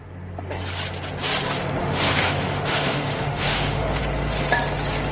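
A thin black plastic bag rustling and crinkling in irregular bursts as a hand rummages inside it, over a low steady hum.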